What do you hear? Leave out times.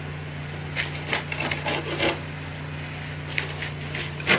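Ice scraper scraping ice off a car's rear window. A few scattered strokes come first.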